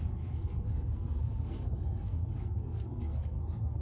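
Irregular scratching and rustling of something being handled close to the microphone, over a steady low rumble.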